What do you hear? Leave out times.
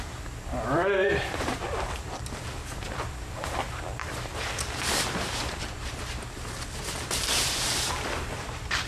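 Tent fabric rustling and scattered light clicks and taps as the Pontiac Aztek factory tent is pulled down and its elastic cords are stretched and hooked.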